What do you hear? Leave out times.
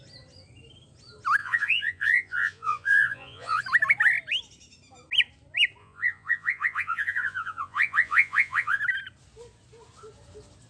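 White-rumped shama singing.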